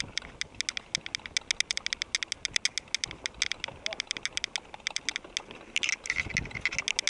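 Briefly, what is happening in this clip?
Mountain bike rattling over a rough dirt trail: a dense, irregular run of sharp clicks and knocks as the bike's parts shake over the ground.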